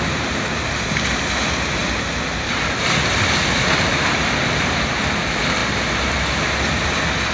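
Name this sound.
ocean waves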